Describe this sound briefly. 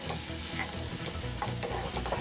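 Masala-marinated chicken pieces sizzling in oil in a nonstick frying pan, stirred with a wooden spatula that scrapes and clicks against the pan now and then. The chicken is frying in the extra oil released from the meat after being covered.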